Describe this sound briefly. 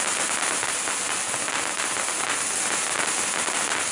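Bright Star Wizards Wands hand-held firework fountain burning: a steady hiss with dense fine crackling from the spark spray.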